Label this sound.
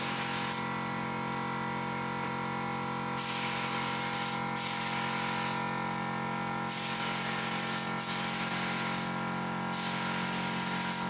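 spray gun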